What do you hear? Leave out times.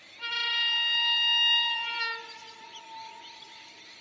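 Birds chirping over a steady outdoor background.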